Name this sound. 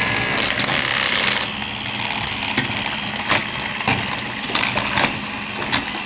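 RC toy tank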